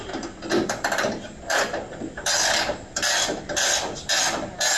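Hand ratchet wrench clicking in repeated short strokes, about two a second, tightening the hood's hinge bolts.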